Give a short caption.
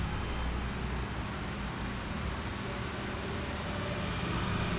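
Steady low hum with an even hiss over it, unbroken throughout: constant background noise of a motor, fan or electrical hum, with no distinct events.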